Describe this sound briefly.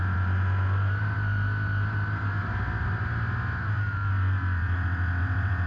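Onboard sound of an open-wheel race car's engine running hard at racing speed around a short oval, its pitch wavering slightly up and down with the throttle through the turns.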